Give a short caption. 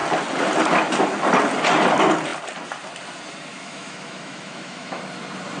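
Excavator bucket digging and scooping broken rock in a barge's hold, stones grinding and clattering against the steel bucket and each other, over the excavator's engine.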